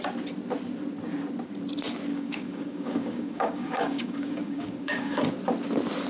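Tailor's scissors snipping loose threads: several sharp separate clicks spread over a few seconds, over a low steady hum.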